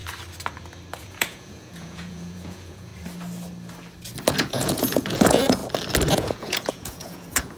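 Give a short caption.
A few faint handling clicks.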